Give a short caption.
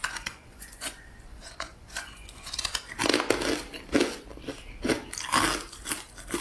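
Crushed ice being bitten and chewed: a long run of sharp, irregular crunches.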